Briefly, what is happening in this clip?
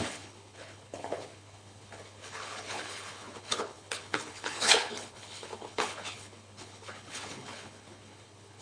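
A stainless steel gooseneck pour-over kettle being handled: scattered sharp metallic clinks and knocks of its lid and body.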